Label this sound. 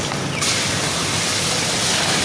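ambience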